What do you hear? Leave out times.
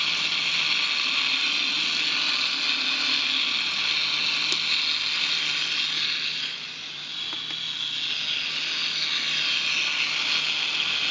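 Countertop blender running steadily, grinding soaked raw chickpeas and brown rice with water into a smooth batter.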